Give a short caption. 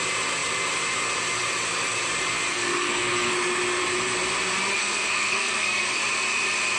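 Oster countertop blender with a glass jar running on its low smoothie setting, its motor whirring steadily as the blades churn frozen pineapple chunks, oranges and juice. Its whine shifts in pitch a couple of times as the load changes.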